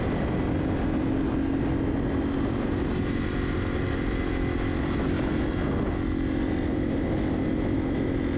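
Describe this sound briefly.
Yamaha TW200's air-cooled single-cylinder four-stroke engine running steadily at road cruising speed, heard from the rider's seat.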